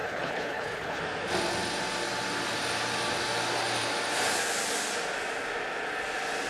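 Steady din of stone-working machinery. About one and a half seconds in, a handheld angle grinder with a polishing pad starts on the edge of a granite slab, adding a thin high whine and hiss.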